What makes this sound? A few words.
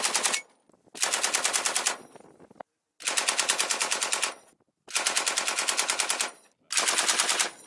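machine gun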